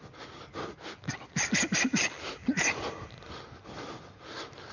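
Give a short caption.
A boxer shadowboxing, breathing out in short, sharp hisses with each punch, the exhales coming in quick irregular clusters of combinations, with an occasional brief grunt.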